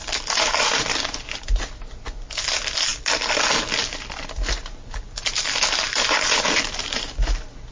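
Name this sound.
card pack wrapper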